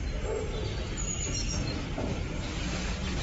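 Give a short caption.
Small bird chirping repeatedly in short high chirps over faint outdoor background noise.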